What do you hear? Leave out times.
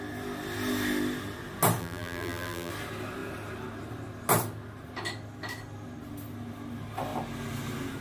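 Sharp knocks from hand work on metal bicycle parts.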